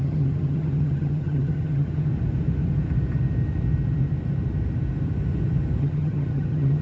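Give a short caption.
Steady low rumble of cabin noise inside a Fokker 100 jet airliner on its descent to land, the sound of its rear-mounted Rolls-Royce Tay turbofans and the airflow.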